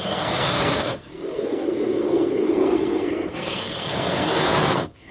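Snake hissing: two long hisses, each swelling for about a second and a half and then cutting off sharply.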